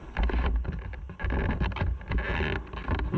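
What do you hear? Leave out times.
Wind buffeting the camera's microphone in uneven gusts, a loud rumble, with scattered knocks and rustles.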